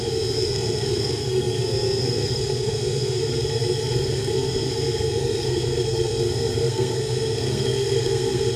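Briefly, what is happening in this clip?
Electric motors and propellers of a DIY octocopter in steady flight, heard from a camera mounted on its frame: an even buzzing hum with a thin high whine above it.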